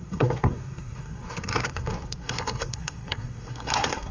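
Plastic drone packaging being handled: a clear plastic cover lifted off the tray and the controller pulled out, giving scattered clicks and crackles, the sharpest about half a second in and again near the end. A low steady hum runs underneath.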